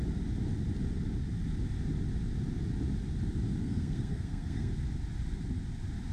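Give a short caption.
Whitewater rushing over a dam spillway and down rocky cascades: a loud, steady rush weighted toward the lows.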